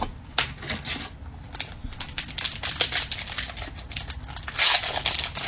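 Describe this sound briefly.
Foil trading-card booster pack wrapper being torn open and crinkled.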